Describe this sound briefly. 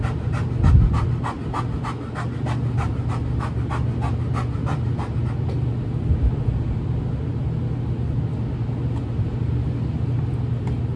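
Beehive boxes and frames being handled: runs of quick clicks and a few dull thumps over a steady low hum.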